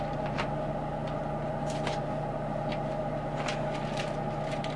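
Light, scattered clicks and taps of thin wooden kit parts being handled and slid into the slotted girders of a model bridge, over a steady background hum.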